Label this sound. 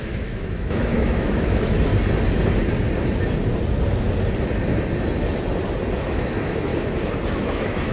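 freight train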